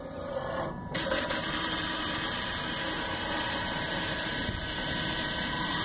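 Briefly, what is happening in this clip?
Schwan/AE AFD-280E automatic fry dispenser cycling through its exercise mode: its small gear motors whir in repeated runs that start and stop.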